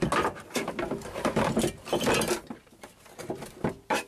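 Irregular scraping and clattering at the rusted steel chassis rail of a 1973 BMW 2002, its inside packed with flaky rust, followed by a few separate knocks near the end.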